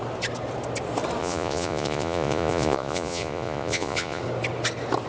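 Tennis rally on a hard court: the ball struck back and forth by rackets and bouncing, heard as a string of sharp hits, over a steady murmur from the stadium crowd.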